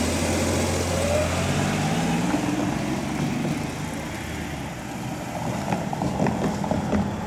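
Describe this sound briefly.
Road vehicles at a railway level crossing: cars and a small truck idling.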